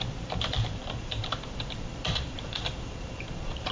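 Typing on a computer keyboard: irregular keystroke clicks, one louder about two seconds in, over a low steady hum.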